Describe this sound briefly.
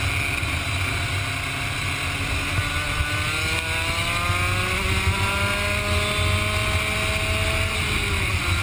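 Vortex ROK two-stroke kart engine heard from the driver's onboard camera.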